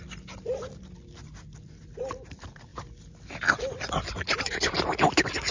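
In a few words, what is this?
dog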